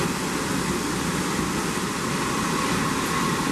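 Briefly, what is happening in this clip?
New York City Subway train pulling out along the platform.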